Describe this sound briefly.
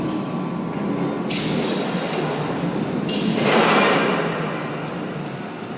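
Overhead crane and shop machinery running steadily in a steel fabrication shop.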